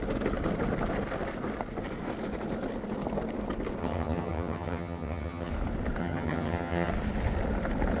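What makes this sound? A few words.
vehicle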